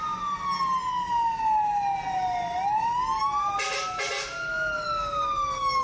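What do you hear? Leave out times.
Fire engine siren wailing, heard from inside the cab.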